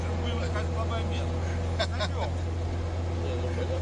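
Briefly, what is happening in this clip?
Steady low drone heard inside the cabin of a moving off-road vehicle: engine and drivetrain hum with road noise, unchanging in pitch and level.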